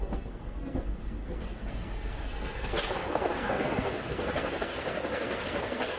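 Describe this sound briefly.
Running sound of a diesel-hauled passenger train heard from the open coach doorway.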